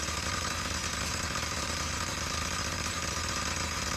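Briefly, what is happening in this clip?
Engine of a truck-mounted borewell drilling rig running steadily.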